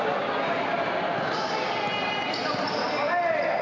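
Basketball game in a gym: a ball bouncing on the court amid players' voices, with short squeaks about three and a half seconds in.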